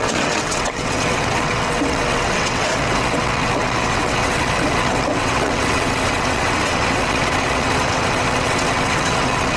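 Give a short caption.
Tractor-driven Tajfun RCA firewood processor running: a steady engine and machine drone.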